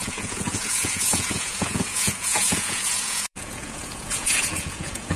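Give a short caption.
Wooden spoon stirring sliced onions and peppers in a frying pan, with scattered scrapes and taps against the pan.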